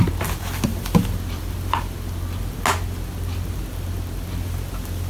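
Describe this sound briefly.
Light kitchen handling at a wooden table: scattered clicks and taps as a metal fork and a plastic tub are set down by the wet rice paper.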